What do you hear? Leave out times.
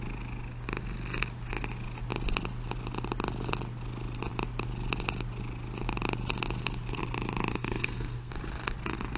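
Domestic cat purring steadily, a continuous low rapid rumble.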